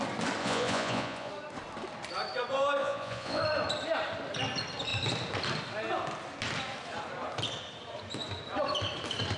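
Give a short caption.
Floorball game sounds in a large sports hall: players and spectators calling out, their voices echoing, with frequent sharp clacks of sticks and the plastic ball.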